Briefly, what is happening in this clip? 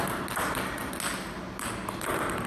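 Table tennis balls being served off a penhold racket (Butterfly Flextra rubber), ticking sharply against the racket.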